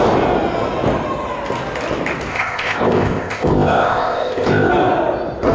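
Bodies hitting the wrestling ring canvas: one loud thud as a wrestler goes down, then a run of further thuds about a second apart from about three seconds in, over shouting voices in the crowd.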